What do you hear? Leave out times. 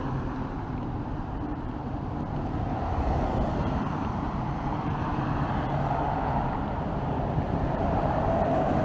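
Road traffic: vehicles passing one after another, each one swelling up and fading away, over a steady low rumble.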